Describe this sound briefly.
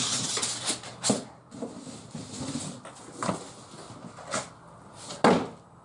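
Cardboard box and packing being handled while a scroll saw is unpacked: rustling and scraping of cardboard, with several sharp knocks and bumps.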